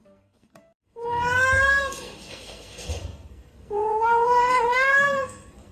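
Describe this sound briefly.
A ginger cat meowing.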